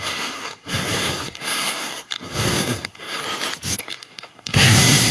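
Rustling and rubbing noises mixed with breath-like puffs, coming in uneven bursts about once a second, the loudest near the end.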